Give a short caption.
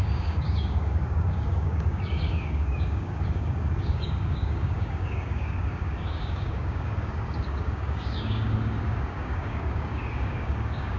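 Wild birds calling: short chirps and whistles, some falling in pitch, repeated throughout over a steady low rumble.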